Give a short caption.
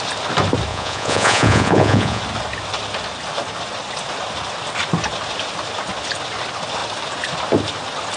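Wooden knocks and clunks as a timber roosting bar is handled and fitted in a wooden chicken coop.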